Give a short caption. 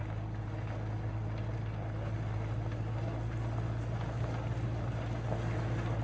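Wheel loader's diesel engine running steadily under load, pushing a RAIKO ice-breaker roller that breaks up the ice on an iced-over pitch, with rough noise from the roller over the steady engine hum.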